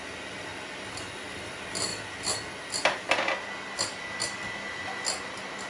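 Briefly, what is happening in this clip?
Electric hand mixer running steadily with a high whine.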